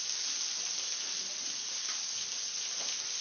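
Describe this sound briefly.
Peppers and mushrooms sizzling on a hot plancha griddle: a steady frying hiss, with a few light clicks.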